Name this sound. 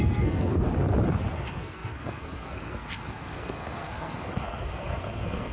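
wind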